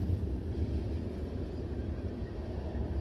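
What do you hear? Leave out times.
Tank cars of a freight train rolling past: a steady rumble with the clickety-clack of steel wheels over the rails.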